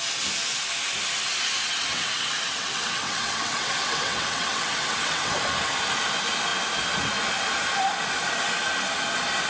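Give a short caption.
Steam hissing steadily from the open cylinder drain cocks of GWR Saint class 4-6-0 steam locomotive No. 2999.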